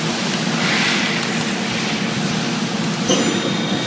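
Okuma & Howa Millac 438V CNC vertical machining center running with a steady low hum; about three seconds in a click is followed by a faint, steady high whine as the spindle is started.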